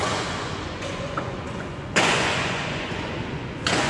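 Three sharp badminton racket hits on shuttlecocks, just under two seconds apart, each echoing in a large hall; the middle hit is the loudest.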